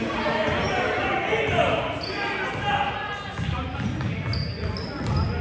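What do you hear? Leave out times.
Basketball dribbled on a hardwood gym floor, with repeated bouncing thumps, amid players' and spectators' voices echoing in a large gym.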